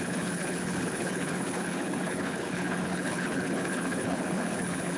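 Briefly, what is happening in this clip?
Helicopter hovering at close range: a loud, steady rotor and turbine sound with a high whine, unchanging throughout.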